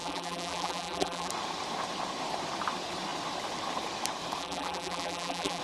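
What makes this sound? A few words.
stream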